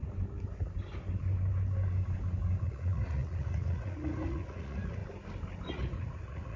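A vehicle engine idling: a steady low hum that grows a little fainter in the second half.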